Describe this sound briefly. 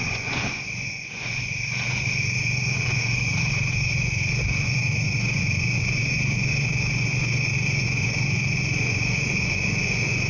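Insects, crickets or similar, chirping steadily in one high continuous tone over a low steady hum.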